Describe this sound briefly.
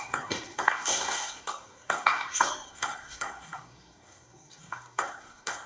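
Table tennis rallies: the plastic ball clicks back and forth off the paddles and the table in quick runs of strokes, with short pauses between points. Voices are heard in the hall between strokes.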